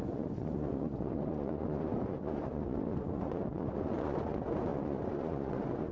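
Strong wind buffeting the camera microphone: a steady low rumble with no break.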